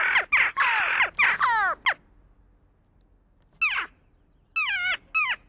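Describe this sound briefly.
Western jackdaws calling.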